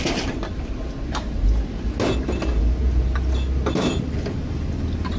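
Several sharp clinks of kitchenware, the loudest about two and four seconds in, over a steady low rumble of road traffic.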